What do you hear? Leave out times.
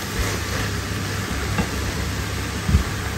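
Vegetables (onions, peppers, grated carrot and courgette) frying in a stainless-steel sauté pan with a steady, quiet sizzle. A silicone spatula stirring them adds soft scraping and a few light ticks against the pan.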